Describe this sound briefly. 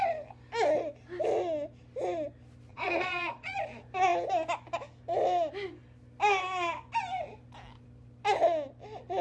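A baby laughing hard in a long run of short, repeated bursts of giggles, with brief pauses between them.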